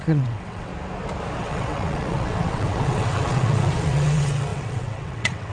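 A passing motor vehicle, its engine and road noise rising to a peak about three and a half seconds in and then fading, with one sharp plastic click near the end as the keyboard is pried up.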